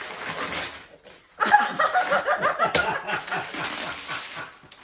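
Wrapping paper rustling and tearing as a gift is unwrapped, with a burst of laughter over it from about one and a half seconds in.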